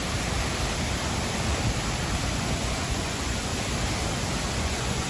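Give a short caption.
Large waterfall crashing into a rocky plunge pool: a loud, steady rush of water.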